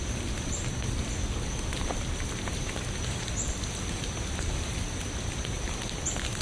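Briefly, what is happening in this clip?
Light rain pattering, with scattered single drops ticking on an umbrella, under a faint steady high-pitched tone.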